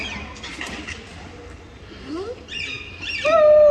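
A child's long, high-pitched squeal near the end, held on one pitch and sagging slightly, after a quiet stretch.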